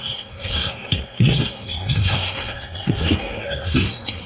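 Soft, faint thuds and rustles of a hand tossing peeled orange segments with spices on a banana leaf, a few separate knocks, with faint chirping in the background.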